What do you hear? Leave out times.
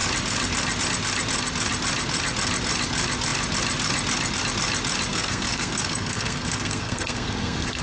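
Landis K sewing machine stitching a leather sole onto a cowboy boot.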